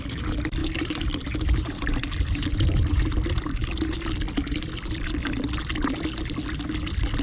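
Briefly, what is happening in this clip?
Water pouring and trickling steadily over a low steady hum.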